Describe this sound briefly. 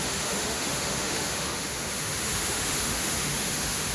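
Steady rush of Burney Falls, many streams of water plunging down a cliff into a pool.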